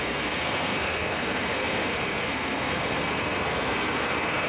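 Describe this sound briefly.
Jet dragsters' turbine engines running at the starting line before launch: a loud, steady rush with a high, unwavering whine over it.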